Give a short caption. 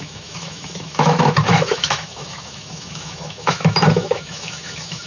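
Kitchen tap running into a stainless steel sink while dishes are washed by hand with a sponge, with irregular clinks and knocks of crockery against each other and the sink.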